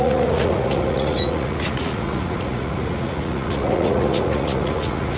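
A restrained domestic cat giving a low meow that falls in pitch at the start, then another faint yowl about four seconds in, with a few light clicks from handling over a steady hum.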